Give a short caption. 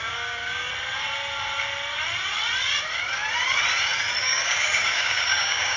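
Small electric motor of an N scale model locomotive starting with a click.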